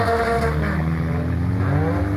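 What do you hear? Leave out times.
Several old cars' engines racing on a muddy dirt track, revving up and down with overlapping rising and falling pitches as they accelerate through the corners.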